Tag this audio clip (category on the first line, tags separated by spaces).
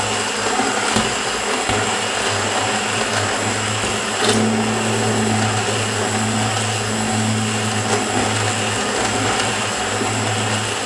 Sound effects > Objects / House appliances
sound appliance vegetables mixing food tomato stick sauce whirring splashing blending gurgling buzzing cooking blender preparation